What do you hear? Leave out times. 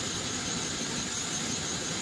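Large vertical band saw ripping a date palm trunk lengthwise: a steady high-pitched whine from the running blade over the constant drone of the machine.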